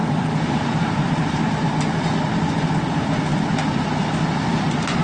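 Large heavy-capacity forklift's engine running steadily while it carries the railcar body. A few faint clicks sound through it, with a sharper click near the end.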